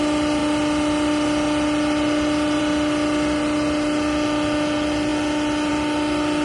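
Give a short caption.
Hydraulic power unit of a vertical clothing baler running with a steady hum.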